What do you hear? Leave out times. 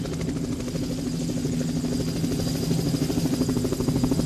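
A steady low drone with a rapid flutter and a faint high whine, growing gradually louder.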